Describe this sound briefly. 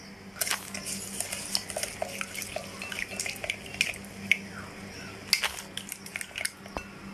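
Silicone spatula stirring egg and sugar in a glass bowl.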